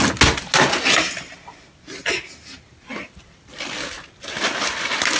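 A block of ice thrown down onto concrete, hitting with one sharp loud crack about half a second in, followed by a few lighter clicks of ice pieces. A few more small knocks near the end.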